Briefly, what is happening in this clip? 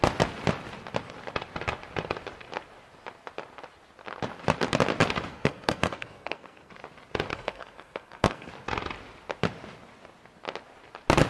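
Fireworks display: aerial shells and ground-fired effects bursting in rapid clusters of sharp bangs and crackles, with short lulls between the volleys.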